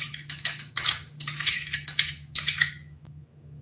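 A metal spoon tapping and scraping a small glass bowl to knock chopped coriander out into a steel mixing bowl: a quick run of clinks that stops about three seconds in.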